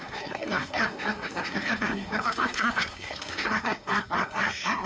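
A flock of domestic ducks quacking, a rapid, irregular run of short overlapping calls from several birds at once.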